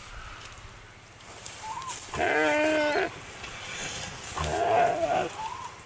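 A Timor deer bleating in distress twice, each call just under a second, as a Komodo dragon eats into it alive.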